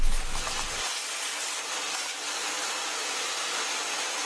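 Vacuum cleaner sucking up steel milling chips from a milling machine's chip tray: a steady rushing hiss that cuts off abruptly near the end.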